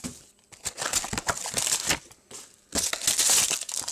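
Plastic shrink wrap crinkling and crackling in the hands as a 2016-17 Upper Deck Ice hockey card box is unwrapped and its cardboard lid opened. It comes in irregular rustling bursts, with the loudest run of crinkling near the end.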